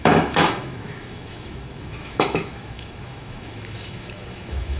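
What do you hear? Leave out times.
A serrated kitchen knife knocking on a plastic cutting board as a lime is cut in half.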